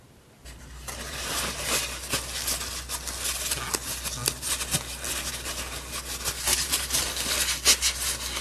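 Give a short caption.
Kitchen paper towel rubbing and crinkling against a small apple as it is dried by hand.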